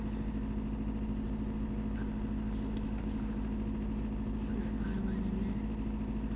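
Steady low hum from the recording setup, with a few faint scratches of a pencil drawing on paper.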